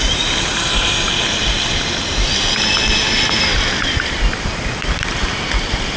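2Fast2Fun Bullet RC speedboat's brushless electric motor, on 3S Li-Po, whining faintly as the boat runs across the water; its pitch rises and falls with the throttle. A couple of sharp clicks come about four and a half seconds in.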